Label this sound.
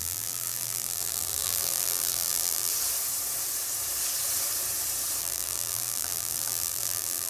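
frying food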